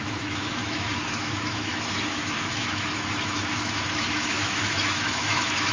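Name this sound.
frying pan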